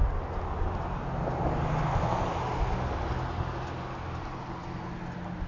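A car passing on the road, its noise swelling to a peak about two seconds in and then fading away, over a steady low rumble.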